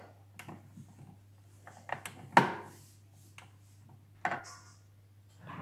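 Wind-up gramophone being wound by its hand crank: irregular clicks and wooden knocks from the crank and cabinet, the loudest a sharp knock about two and a half seconds in, over a faint low hum.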